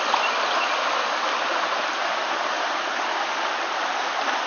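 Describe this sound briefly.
Shallow creek rippling over rocks: a steady rushing of water, with a few faint high chirps over it.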